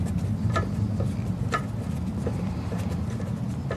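Hand ratchet clicking irregularly as it is worked on a spark plug of a Corvair aircraft engine, with a few sharp clicks a second over a steady low hum.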